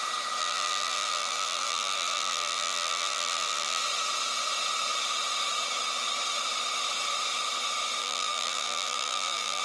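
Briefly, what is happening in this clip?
A small electric pump runs steadily, its motor whining at a nearly constant pitch over a continuous hiss, consistent with a model fire truck's high-pressure pump spraying water.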